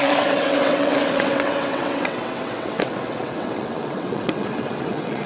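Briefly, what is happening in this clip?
Electric motor and propeller of a Carbon-Z T-28 scale RC model plane.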